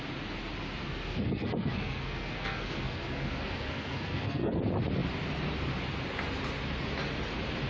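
Steady rushing noise with a low hum, typical of wind or handling noise on a camera microphone, with two louder low gusts, one about one and a half seconds in and one near the middle.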